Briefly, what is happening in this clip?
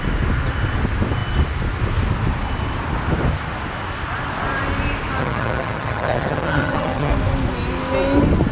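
Car driving in city traffic: steady engine and tyre noise with the sound of surrounding traffic.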